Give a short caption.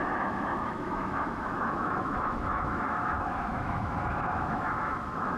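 Wind rushing over a weather balloon payload's onboard camera, with faint wavering whistle-like tones.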